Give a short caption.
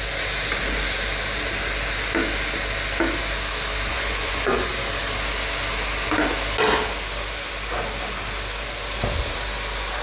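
Grated carrots sizzling in hot ghee in a metal kadai, a steady frying hiss, stirred with a wooden spatula. Now and then a sharp knock of the utensils against the pan.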